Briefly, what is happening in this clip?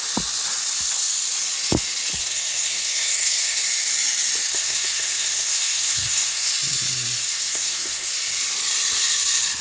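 Battery-powered Thomas & Friends toy engines running along plastic track: a steady whirring hiss of their small motors, with scattered clicks and rattles of the wheels.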